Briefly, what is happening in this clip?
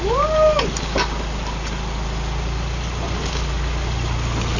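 Suzuki Samurai's engine running slowly in gear as it crawls down a muddy rut.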